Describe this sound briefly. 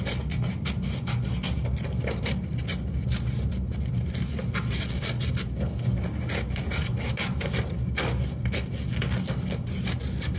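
Scissors cutting construction paper: a run of irregular short snips and paper rustling, with a few sharper clicks. A low steady hum sits underneath.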